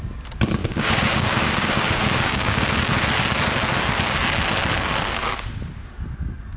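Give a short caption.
Aerial fireworks going off.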